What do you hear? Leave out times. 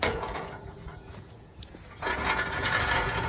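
Metal pen gate clanking and rattling as it is handled.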